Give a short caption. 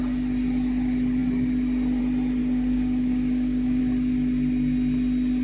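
A steady low electrical hum at one constant pitch with faint hiss over it, unchanging throughout.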